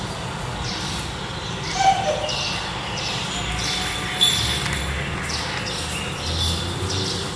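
Steady background noise with short, high chirps repeating every second or so.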